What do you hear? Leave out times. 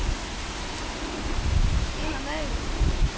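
Steady outdoor wind noise on the microphone, with irregular low rumbles.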